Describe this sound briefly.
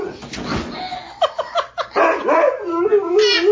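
Siberian husky howling and "talking" in long, wavering woo-woo calls, trading back and forth with a toddler's shrieks and laughter.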